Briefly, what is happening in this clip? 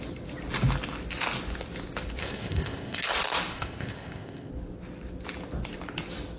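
Thick slime being pressed and squished into its plastic tub by hand, a run of small crackles, clicks and squelches.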